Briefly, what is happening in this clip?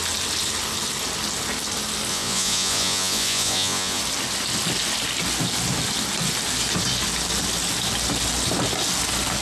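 Flour-coated chicken wings deep-frying in hot oil in a wok: a steady sizzle with scattered crackles and a few sharper pops.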